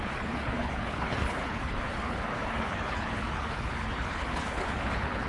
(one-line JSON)
{"title": "Binckhorst, Poolsterstraat, Den Haag - Poolsterstraat", "date": "2012-11-14 13:00:00", "description": "Recorded with Zoom H4n Portable Digital Recorder", "latitude": "52.07", "longitude": "4.33", "timezone": "Europe/Amsterdam"}